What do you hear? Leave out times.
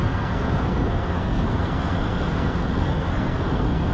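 Motorcycle riding at road speed.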